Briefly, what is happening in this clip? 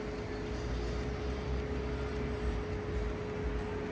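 Steady low engine rumble in a city soundscape, with a constant hum running underneath.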